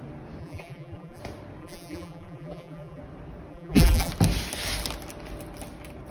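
Two sudden loud knocks about half a second apart, about three and a half seconds in, each followed by a brief rattle, against faint room noise.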